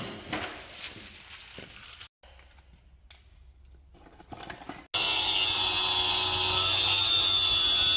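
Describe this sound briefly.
A few scattered knocks.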